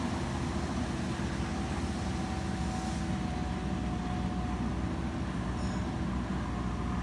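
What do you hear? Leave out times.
JCB 3DX backhoe loader's diesel engine running steadily under digging load.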